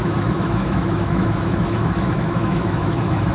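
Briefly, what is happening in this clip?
Steady low mechanical hum of the room, with a few light clicks of small RC parts being handled, a bearing and axle shaft fitted to a steering knuckle.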